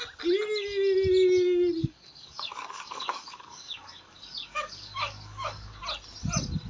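Chicks peeping in many short high chirps, after two long drawn-out notes that fall slightly in pitch at the start. A single sharp knock comes near the end.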